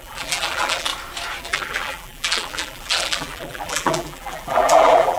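Handling noises: light knocks, clicks and rustles as an NZXT PC case and computer parts are moved about on a desk, with a louder, drawn-out sound about five seconds in.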